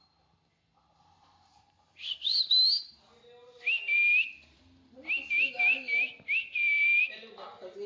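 Alexandrine parakeet whistling. A rising whistle comes about one and a half seconds in, then a held note, then four short notes and a longer held note near the end, with a lower chattering under the last notes.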